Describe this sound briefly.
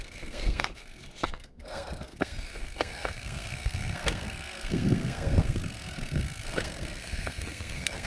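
Mountain bike coasting down rocky singletrack: the rear hub's freewheel ratchet buzzing steadily, with frequent knocks and rattles from the tyres and bike over rocks.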